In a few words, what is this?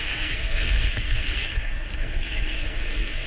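snow sliding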